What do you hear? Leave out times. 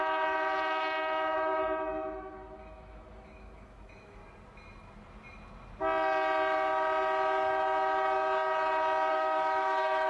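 EMD GP40-2 diesel locomotive's multi-note air horn blowing a series of blasts, mostly long with one short, in the long-long-short-long pattern sounded for a grade crossing. A low locomotive and train rumble runs between the blasts.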